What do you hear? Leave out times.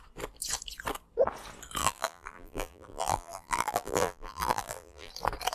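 Green-coloured ice being bitten and chewed close to the microphone.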